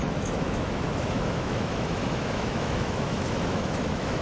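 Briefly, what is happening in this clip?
Ocean surf breaking and washing over the sand: a steady, loud rush of noise with a deep rumble underneath.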